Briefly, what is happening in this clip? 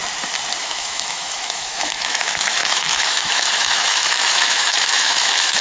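Paneer bhurji frying in a pan: a steady sizzle.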